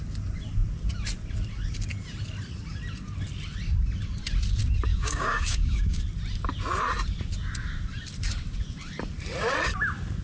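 A few bird calls, about five, six and a half and nine seconds in, over light taps of a knife cutting paneer on a wooden chopping board and a steady low rumble.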